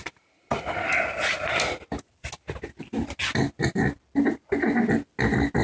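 A dachshund's harsh, throaty breathing during a seizure, rapid rough breaths coming about three times a second from about half a second in, stopping shortly before the end. The owner takes the seizure for most likely epileptic.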